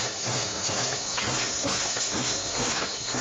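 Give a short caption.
White Pass & Yukon No. 70 steam locomotive working hard, its exhaust beating in an even, regular rhythm over a steady steam hiss. It is labouring up a 5% grade on wet rail without sand, close to stalling.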